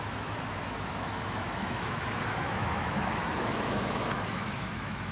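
Steady low outdoor rumble, with a few faint high chirps about one and a half to three and a half seconds in.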